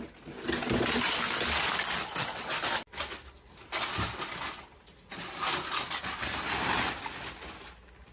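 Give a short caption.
Plastic bags of small plastic fast-food toys rustling, crinkling and clattering in uneven bursts as they are dug through and shifted around a large pile.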